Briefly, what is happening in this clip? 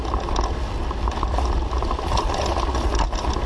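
Mountain bike riding over a gravel road: steady wind rumble on the bike-mounted microphone, with the tyres crunching and many small rattles and ticks from the gravel.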